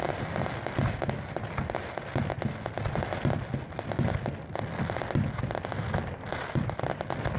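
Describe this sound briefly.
Fireworks display: a rapid run of aerial shell bursts.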